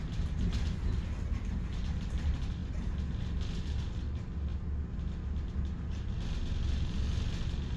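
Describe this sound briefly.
A bus in motion, heard from on board: a steady low engine rumble and drone, with a few knocks and rattles from the body.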